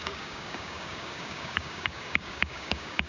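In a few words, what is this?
rock hammer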